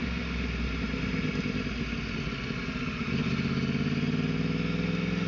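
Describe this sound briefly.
Yamaha R1's inline-four engine under way. The revs climb and hold.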